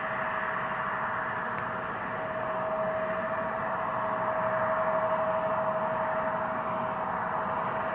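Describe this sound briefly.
Embraer regional jet's GE CF34 turbofan engines running: a steady whine over a rush of jet noise that grows slowly louder.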